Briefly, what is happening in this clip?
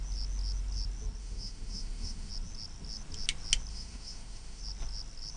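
Crickets chirping in a steady run of short, rapid pulses, over a low hum.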